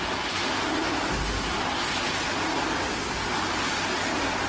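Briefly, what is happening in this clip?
Rotary carpet-scrubbing machine running, its brush working shampoo foam into a wet rug.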